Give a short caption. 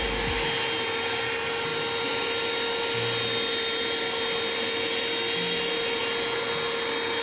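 Cordless handheld car vacuum cleaner running at full power with a steady whine, sucking up scraps of paper and grit from a rubber floor mat.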